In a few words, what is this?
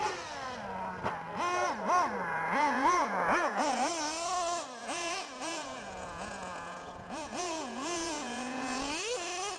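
RC car engine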